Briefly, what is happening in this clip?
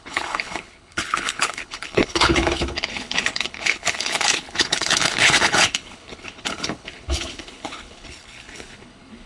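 Cardboard knife box being handled and opened.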